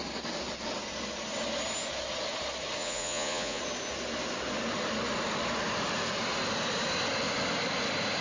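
Small jet turbines of a large radio-controlled Airbus A380 model running as it taxis: a steady rush of jet noise with high whistling whines that slide slowly up and down in pitch.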